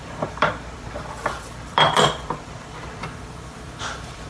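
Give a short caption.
A few separate clinks and knocks of glass bowls and kitchen utensils on a countertop, one with a brief glassy ring.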